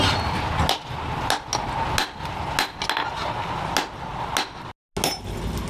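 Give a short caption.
Hand hammer blows on red-hot leaf-spring steel held on a steel anvil: sharp metallic strikes at an irregular pace, coming in quick runs, over a steady rushing noise.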